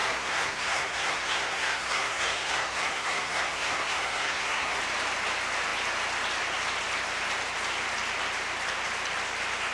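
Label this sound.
applause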